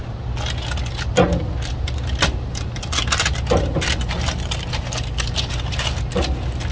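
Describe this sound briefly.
Kitchen knife blade scraping and tapping across seasoned fish and the paper beneath it, in short, irregular strokes.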